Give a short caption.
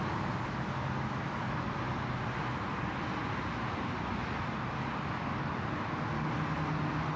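Steady rush of freeway traffic noise from passing vehicles.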